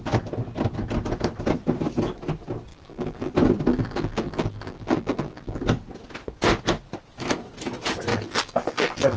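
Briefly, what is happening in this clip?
Irregular clicks and light metallic taps as a cut sheet-steel repair patch is handled and pressed into a rust hole in a Peugeot Boxer rear door panel to test its fit.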